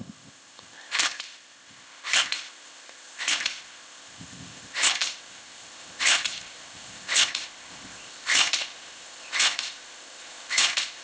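GSG G14 electric blowback airsoft rifle firing single shots in semi-auto only, about ten shots at a steady pace of roughly one a second. Each shot is heard as a quick double click.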